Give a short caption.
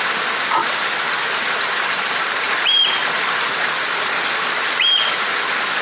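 Marmot giving its alarm call.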